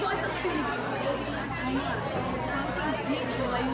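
Many students chattering at once in a full classroom: overlapping voices at a steady level, with no single speaker standing out.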